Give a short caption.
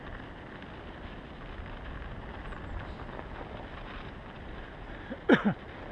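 Mountain bike tyres rolling over packed snow, a steady hiss.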